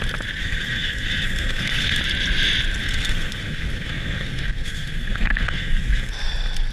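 Mountain bike rolling down a loose scree track: tyres grinding over stones with a steady hiss and low rumble, and the bike rattling with sharp knocks from rocks. There are a few single knocks, then a quick cluster of them near the end.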